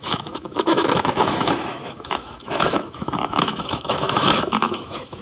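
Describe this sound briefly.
A serrated knife scraping and sawing through packing tape on a cardboard box, with crackling of tape and cardboard and sharp clicks.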